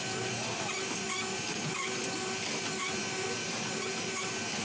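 Mechanical bull's drive machinery running with a steady whir, broken by sharp clicks at uneven intervals, about once a second, as it bucks and spins.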